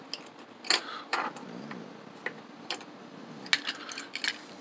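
Small hard-plastic clicks and taps as a building-block figure is pressed into a toy Poké Ball and the two halves of the ball are snapped shut. There are about nine separate, unevenly spaced clicks.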